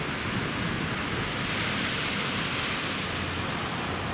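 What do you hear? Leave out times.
Heavy ocean surf breaking over a rocky shore.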